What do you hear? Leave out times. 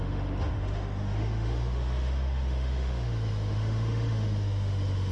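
Farm machinery engine running hard under load, its revs dipping and rising several times.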